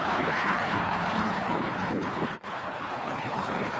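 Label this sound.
helicopter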